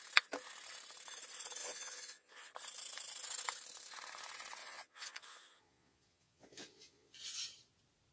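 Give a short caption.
A hand-held pad rubbing over the painted steel shell of an M40/M42 helmet to wear and age the fresh paint. It goes in runs of quick scrubbing strokes with short pauses.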